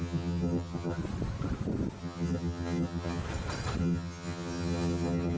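Kiddie roller coaster train rattling and rumbling along its steel track, a dense run of irregular knocks, with some wind on the microphone.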